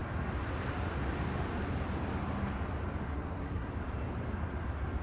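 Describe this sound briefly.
Train rumbling steadily and growing louder as it nears, with faint thin high whines over the low rumble.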